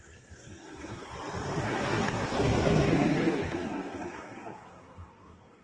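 A road vehicle passing by. Its noise swells to a peak about three seconds in, then fades away.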